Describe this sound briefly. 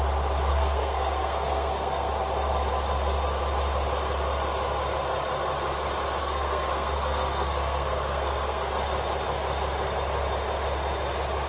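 Diesel engine of a KiHa 40-series railcar idling steadily while the train stands at the platform, a constant low rumble.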